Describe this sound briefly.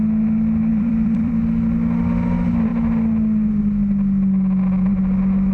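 Motorcycle engine running at a steady highway cruise, heard from on board the bike, with wind noise over the microphone.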